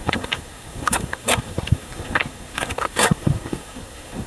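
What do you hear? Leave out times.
Steel dividers handled and stepped along a walnut board, their points tapping into the wood: irregular small clicks and taps.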